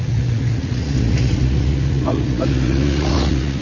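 A motor vehicle's engine running nearby, a low steady hum.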